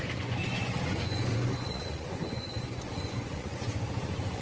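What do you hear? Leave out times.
TVS Apache RTR motorcycle engine running at low speed with a steady low note, heard from the rider's position while riding slowly in traffic.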